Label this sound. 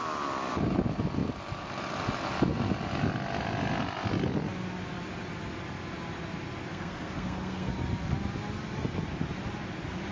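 engine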